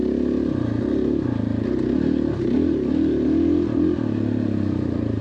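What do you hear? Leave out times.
KTM 500 XCF-W dirt bike's single-cylinder four-stroke engine riding a trail, the revs rising and falling with the throttle.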